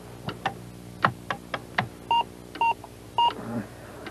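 Several irregular keystrokes on a computer keyboard, then three short, flat, identical computer beeps about half a second apart: the error beep of a computer rejecting what is typed. A clock ticks faintly and steadily underneath.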